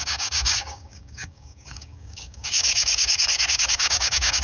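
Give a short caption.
Sandpaper rubbed by hand back and forth along the rusty steel blade of an antique pocket knife, in quick, even strokes.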